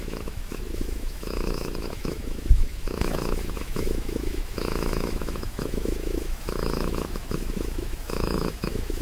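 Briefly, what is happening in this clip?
Orange long-haired domestic cat purring steadily while its head is massaged.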